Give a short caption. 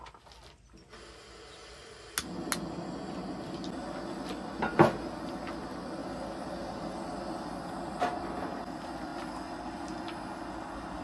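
A cast-iron Dutch oven is handled on a propane camp stove.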